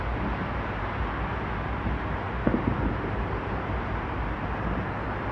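Distant fireworks bursting: a muffled bang about three seconds in, with a few fainter pops after it. Under it runs a steady low rumble of outdoor background noise.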